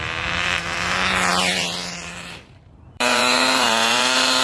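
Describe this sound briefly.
Cox .049 model glow engine on a tether drag car running at full speed with a high-pitched whine, heard in several abruptly cut takes.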